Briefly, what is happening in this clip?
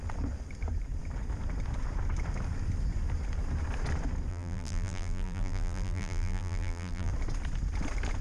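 Wind rumbling on a helmet-mounted camera's microphone as a mountain bike descends a rocky dirt trail, with frequent knocks and rattles from the tyres striking rocks and from the bike.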